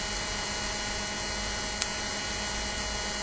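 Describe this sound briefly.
Steady electrical hum and hiss.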